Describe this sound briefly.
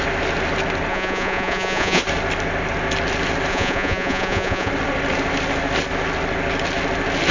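Steady mechanical hum, with a few sharp rustles and knocks from woven sacks being lifted and set down on a stack.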